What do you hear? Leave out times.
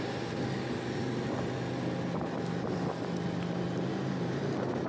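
Harley-Davidson touring motorcycle's V-twin engine running steadily at a slow crawl.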